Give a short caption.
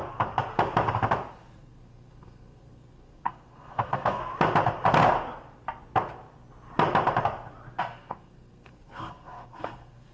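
Cordless drill driving screws through an under-cabinet fluorescent light's backing into the underside of a wooden cabinet, heard as several short bursts of rapid clicking and knocking.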